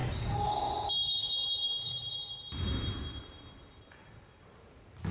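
Basketball game in a gym: short high sneaker squeaks and court noise, then a long, high, steady referee's whistle lasting about three seconds, made of several close tones like a pea-less whistle. A single thud near the end.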